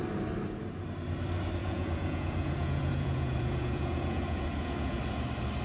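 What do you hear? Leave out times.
Fiatagri 3350 AL combine harvester running steadily, its engine and threshing machinery droning.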